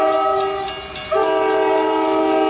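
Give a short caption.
EMD F40PH locomotive air horn sounding long blasts for the crossing while the crossing's mechanical bells ring.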